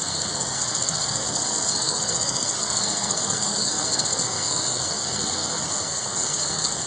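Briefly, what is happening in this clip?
Insect chorus.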